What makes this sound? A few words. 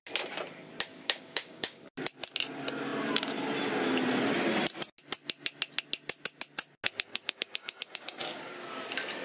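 blacksmith hammer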